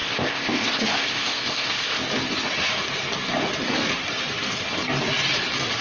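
Sliced onions sizzling steadily in hot mustard oil in a non-stick kadai, stirred with a wooden spatula that gives faint scrapes and taps against the pan.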